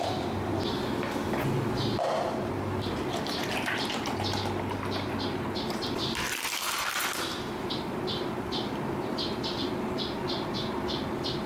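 Drink-making sounds at a counter: a plastic cup knocked down on the countertop, a few light knocks, then ice cubes clattering into the cup for under a second about six and a half seconds in. After that comes a run of short high chirps, about three a second.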